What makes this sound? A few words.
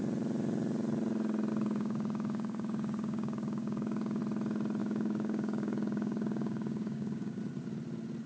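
motorcycle engine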